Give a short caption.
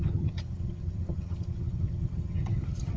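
Close-miked bites and chewing of crispy fried chicken fingers.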